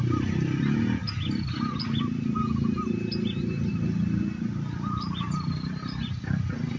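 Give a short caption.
Zebra doves (perkutut) cooing in repeated short phrases.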